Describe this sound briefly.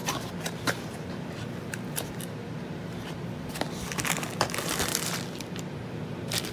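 Cardboard box and plastic wrap being handled.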